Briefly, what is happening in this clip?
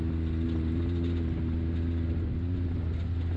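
Side-by-side UTV engine running while driving a dirt trail.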